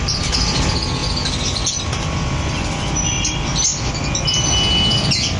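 Caged budgerigars chirping, many short high chirps with a brief held whistle over steady background noise.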